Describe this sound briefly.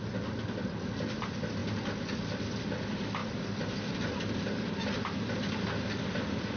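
John Deere 1052 combine harvester running and threshing while it cuts standing wheat: a steady, dense machine sound that grows louder as it approaches.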